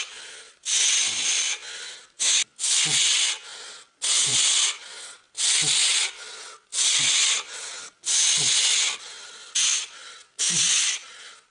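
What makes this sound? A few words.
breathing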